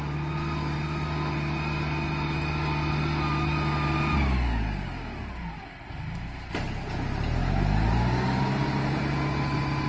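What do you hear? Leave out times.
Diesel farm tractor engine working under load.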